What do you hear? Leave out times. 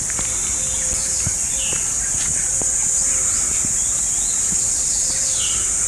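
A steady high-pitched insect drone.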